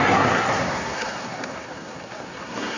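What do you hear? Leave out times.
Explosive demolition of a 60 m reinforced-concrete chimney.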